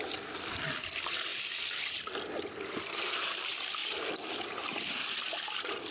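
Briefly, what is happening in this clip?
Hands rubbing and squeezing soaked wheat grains in water in a plastic bucket, the water sloshing and splashing in repeated swells, washing the grain to loosen and rinse off the bran.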